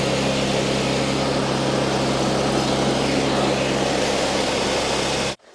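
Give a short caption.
Wood-Mizer LX portable band sawmill running.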